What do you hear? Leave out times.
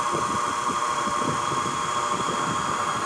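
WEN benchtop mini wood lathe running with a steady whine over a mechanical rumble.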